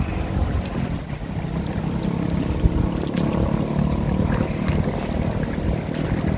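Steady low rumble of wind on the microphone mixed with a car engine running at low speed and the wash of shallow river water, with one short knock about three seconds in.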